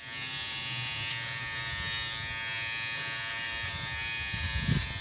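Cordless electric hair trimmer running with a steady buzz while trimming a child's hair. There is a brief low bump about four and a half seconds in.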